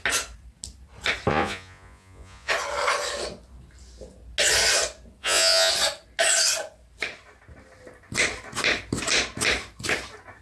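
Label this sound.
object handling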